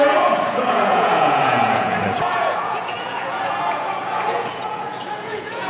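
Basketball game sound in an arena: a crowd's voices with a basketball bouncing on the hardwood court and a few short knocks.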